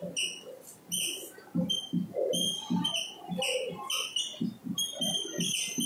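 Marker pen squeaking on a whiteboard while words are written: a faint run of short squeaky strokes, each with a soft tap, a few a second.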